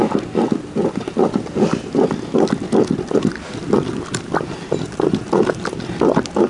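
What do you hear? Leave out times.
Wooden ghotna churning thick, nearly finished kheer in a large aluminium pot.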